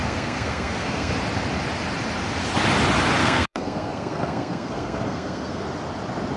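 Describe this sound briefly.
Steady rushing of a waterfall in flood, heavy brown floodwater pouring over rock ledges.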